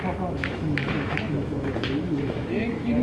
Parc Jourdan, Aix-en-Provence, France - Jeu de Boules
Jeu de Boules. stereo mic, cassette recorder.
15 August 1991